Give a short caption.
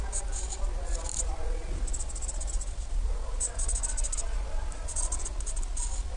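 Art marker tip rubbing over paper while colouring: short scratchy swishes in clusters, some in quick runs of back-and-forth strokes.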